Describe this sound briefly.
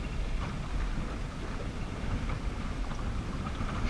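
Wind buffeting the microphone over the steady wash of a small boat moving through choppy water.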